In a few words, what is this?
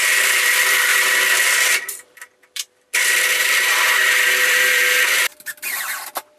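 drill press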